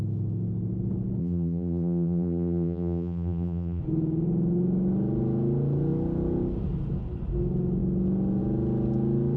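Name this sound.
car engine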